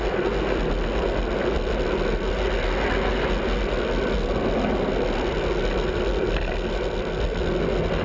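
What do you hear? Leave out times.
Steady rushing wind and road noise on a bicycle-mounted camera riding a highway bridge shoulder, with cars and an SUV passing close alongside in the next lane.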